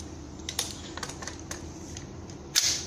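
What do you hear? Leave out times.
Parts of a baby crib being handled and fitted together during assembly: irregular bursts of clattering and clicks.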